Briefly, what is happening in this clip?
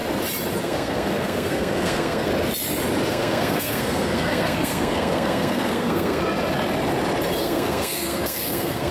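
Cars of a manifest freight train rolling past close by: a steady loud rumble of steel wheels on rail, with irregular clicks and clacks as the wheels cross rail joints.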